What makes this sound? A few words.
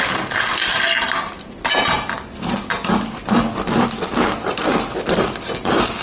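frying food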